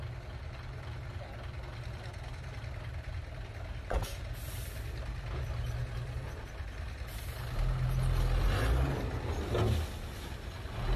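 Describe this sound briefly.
Heavy dump truck's diesel engine running, working harder at times, with several short air-brake hisses.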